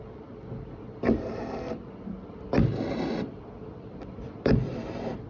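Hand stitching with a needle and single-strand cotton floss through thin canvas stretched in an embroidery hoop: three stitches about a second and a half apart, each a sharp pop followed by about half a second of scratchy sound as the thread is drawn through.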